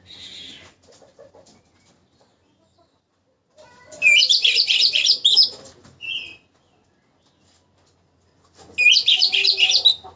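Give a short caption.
Orange-headed thrush (anis merah) singing in four short, loud bursts of rapid, high twittering notes. The bird is just out of its moult and starting to sing freely again.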